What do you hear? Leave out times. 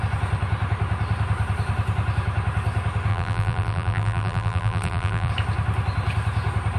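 A small engine running steadily at constant speed, with an even rapid pulse and no change in pitch.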